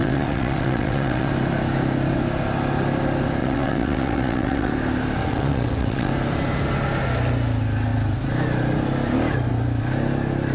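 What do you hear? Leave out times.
ATV engine running steadily as the quad rides along a dirt trail.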